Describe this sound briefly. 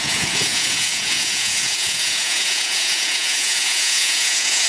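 Narrow-gauge steam locomotive hissing loudly and steadily as steam vents from its open cylinder drain cocks.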